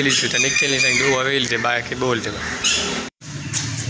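A man talking, with a chicken squawking in the background during the first second; the sound drops out completely for a moment about three seconds in.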